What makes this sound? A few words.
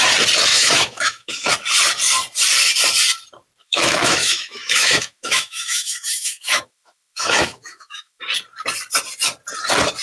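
painting strokes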